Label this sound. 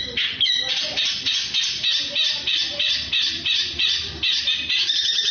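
shrike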